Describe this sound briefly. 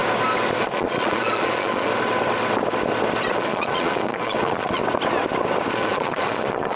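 Boat engine running, sped up with the fast-forwarded recording into a steady high whine with many short clicks.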